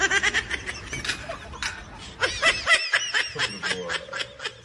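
People laughing in quick repeated bursts of chuckling and snickering, with a short break about three seconds in.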